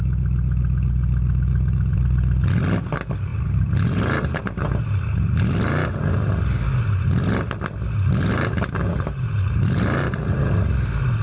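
Mansory-tuned Audi RS7's 4.0-litre twin-turbo V8 idling steadily, then revved in place in about five quick blips, with sharp pops as the revs drop.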